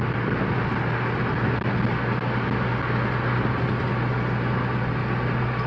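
Steady road and tyre noise heard from inside a car cruising at highway speed, with a low steady hum underneath.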